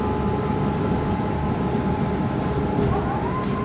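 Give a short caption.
City bus running, heard from inside the cabin.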